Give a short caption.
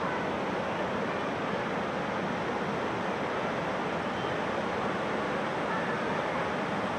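Waterfall cascading down a rock face into a pool: a steady rush of falling water.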